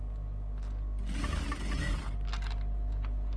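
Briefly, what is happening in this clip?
Industrial sewing machine top-stitching a folded faux leather strap, stitching in about five short runs with a steady motor hum between them.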